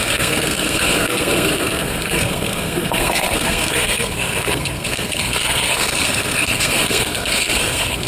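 Mountain bike rolling down a dirt trail: a steady rush of tyre and trail noise with scattered clicks and rattles from the bike over the bumps.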